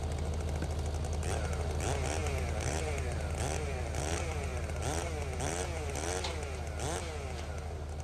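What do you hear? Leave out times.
Stihl chainsaw running steadily at idle.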